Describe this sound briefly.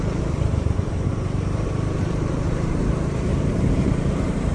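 A vehicle engine running steadily, heard from on board while moving along slowly.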